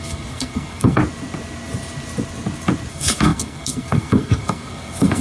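Scattered light clicks and taps of small handling, the loudest about half a second in and about three seconds in, over a faint steady high whine.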